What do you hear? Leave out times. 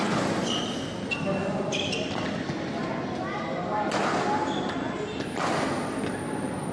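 Badminton rally in a large hall.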